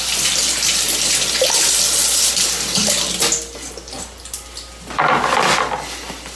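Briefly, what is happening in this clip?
Kitchen tap running into a sink as onions are washed under it.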